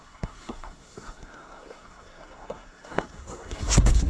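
Handheld action camera being moved about: a few light knocks and rubbing on the housing over faint wind, with a rush of wind and handling noise building near the end as the camera is swung round.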